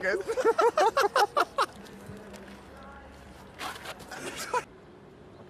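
A man's voice in a fast run of loud, strongly pitched syllables for about two seconds, then a shorter burst of voice about three and a half seconds in.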